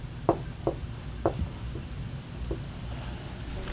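Marker writing on a whiteboard: a few short, separate pen strokes and taps, then a brief louder sound just before the end as the writing stops.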